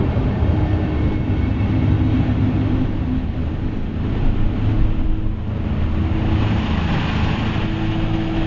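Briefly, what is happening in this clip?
A long train of unpowered multiple-unit cars rolling past on the rails in a continuous rumble, with steady humming tones that change pitch a few times.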